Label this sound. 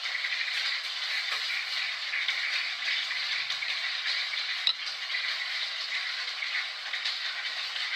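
rain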